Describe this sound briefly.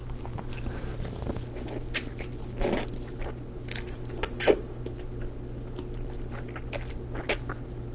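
Close-miked chewing of noodles and baked salmon, with wet mouth clicks and a few sharper smacks.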